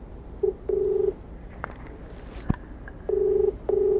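Ringback tone of an outgoing mobile phone call, heard through the phone's speaker: a low buzzing tone in double rings, two short bursts with a brief gap, then a pause of about two seconds before the next pair.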